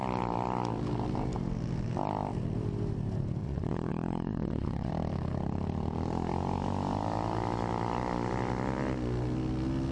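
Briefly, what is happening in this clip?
Pit bike engine racing hard.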